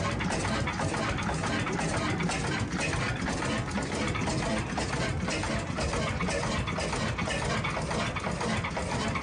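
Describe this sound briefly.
1919 Hornsby 6 hp single-cylinder horizontal stationary engine running on its first start, its valve gear clicking and knocking in a regular beat under the steady run of the engine.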